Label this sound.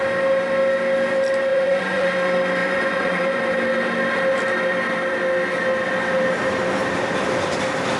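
freight train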